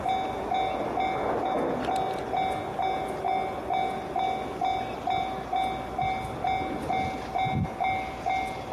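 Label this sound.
level crossing bell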